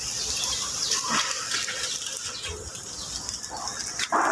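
Pigs calling twice near the end over a steady hiss of background noise.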